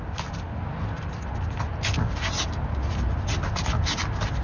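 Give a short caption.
Blue painter's tape being pulled off its roll and pressed by hand onto a metal part of a splitting maul's head, masking it for paint: short rips of tape and rustling handling, with several sharp ticks.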